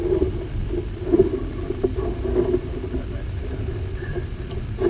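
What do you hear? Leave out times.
Sewer inspection camera's push cable being fed down a drain line: irregular knocks and scraping over a low rumble.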